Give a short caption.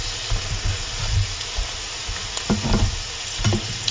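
Salmon patties frying in shallow oil in a skillet, with a steady sizzle.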